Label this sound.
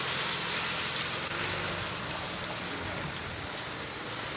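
water main break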